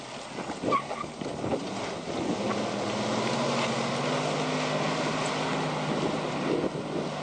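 Jeep Wrangler's engine running steadily at raised revs as it crawls up a rock slab, easing off near the end, with wind buffeting the microphone.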